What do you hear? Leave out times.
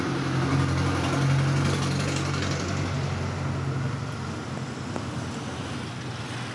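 Road traffic passing close by.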